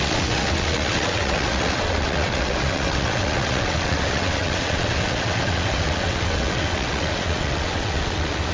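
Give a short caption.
Freight train rolling across a railroad bridge.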